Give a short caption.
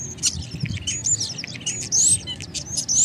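A flock of small songbirds chattering at their roost: dense, overlapping chirps and whistles, many sweeping up or down in pitch.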